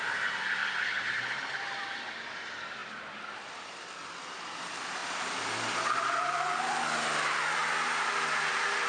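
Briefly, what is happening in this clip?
Dodge Ram pickup doing a burnout: the engine is held at high revs while the spinning tyres hiss and squeal on the asphalt.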